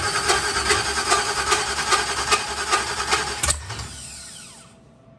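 Starter motor cranking a 4.8-litre LS V8 for about four seconds without it firing, a rough rhythmic grinding; when the key is released the starter spins down with a falling whine. The engine not catching points to fuel not yet primed into the system.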